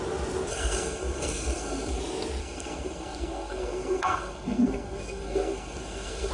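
Omena (small Lake Victoria sardines) with a little water cooking in a metal pot over an open wood fire, giving a steady low sizzle. A sharp click comes about three and a half seconds in, with a softer knock just after.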